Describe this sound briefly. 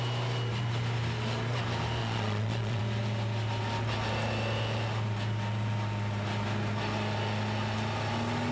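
Lotus Elan race car's four-cylinder Lotus-Ford Twin Cam engine, heard from inside the cabin, running hard on track.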